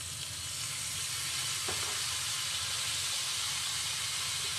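Pork leg sizzling in hot oil in a pan just after soy sauce is poured over it, a steady frying hiss that swells about half a second in.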